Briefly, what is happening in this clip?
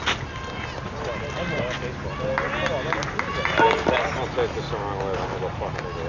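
Voices of players and onlookers at a ball field.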